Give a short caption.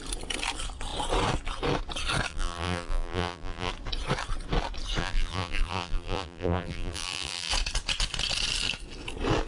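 Hard ice being bitten and chewed: pieces of a thick frozen ice-ball shell cracking and crunching between the teeth in quick, dense crunches. A few times there is a longer spell of hissing crackle as the frosty crystal layer crumbles.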